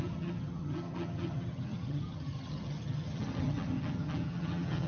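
Engines of several demolition-derby compact cars revving at once, one rising in pitch about three seconds in, with short knocks mixed in.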